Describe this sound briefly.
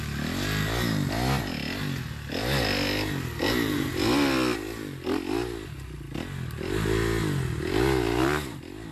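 Off-road motorcycle engine revving up and down over and over as the throttle is opened and closed.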